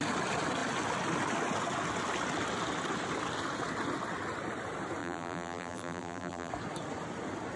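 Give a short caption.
Shallow stream rushing and splashing over rocks, a steady, even water noise.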